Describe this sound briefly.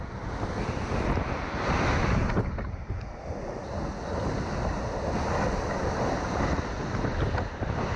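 Hurricane-force wind blowing in heavy gusts, buffeting the microphone, with the rush of wind-driven rain and thrashing trees.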